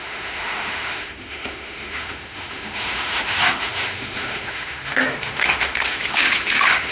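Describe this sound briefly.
Rubber-gloved hand scrubbing a porcelain toilet bowl.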